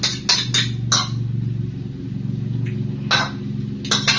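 A metal utensil clinking rapidly against a small bowl as eggs are beaten. The clinks come in two quick runs, about four to six a second, with a pause of about two seconds between them.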